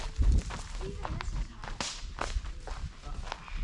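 Footsteps on a dry forest floor of pine needles and twigs, irregular as someone walks with the camera, with one heavier thud about half a second in.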